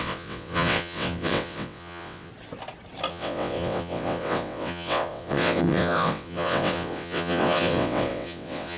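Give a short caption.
Irregular clicks, rattles and knocks of plastic connectors, cables and the sheet-metal drive cage being handled and closed inside a small-form-factor desktop PC case.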